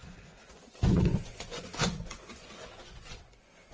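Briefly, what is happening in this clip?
Cardboard box being handled and opened, with a few knocks against the cardboard.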